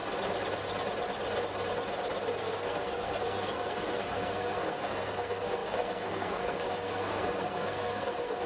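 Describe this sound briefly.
Milling machine spindle running steadily while a two-flute slot drill cuts metal at a reduced feed rate.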